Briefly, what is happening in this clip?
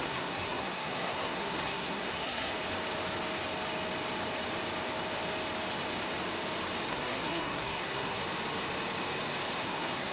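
Fourdrinier paper machine running in production: a steady, dense mechanical noise from its motors, rolls and pumps, with faint humming tones underneath and no change in level.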